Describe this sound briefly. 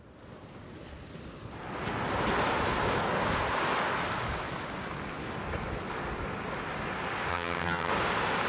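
Small waves breaking and washing up a gravel beach.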